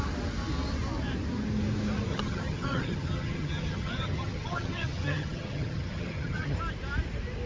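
Wind rumbling on the microphone, with scattered distant shouts and calls from players and spectators across a soccer field.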